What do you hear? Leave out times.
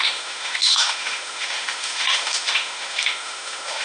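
Shell of a baked shrimp cracking and crackling as it is peeled apart by hand, close to the microphone, in many sharp, crisp crackles that come quickly and irregularly.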